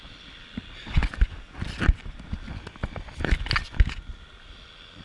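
Rustling of soybean plants with irregular knocks and thumps, about five strong ones between about a half and three and a half seconds in, as someone moves about in the crop with his gear.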